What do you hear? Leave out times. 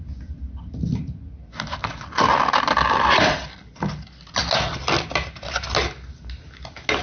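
Unboxing noises: packaging being torn and rustled.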